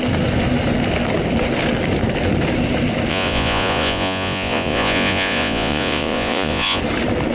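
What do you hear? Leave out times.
Ibis Mojo mountain bike riding down dry dirt singletrack: a steady rumble of tyres on dirt, broken by frequent sharp clacks and rattles from the bike over rough ground.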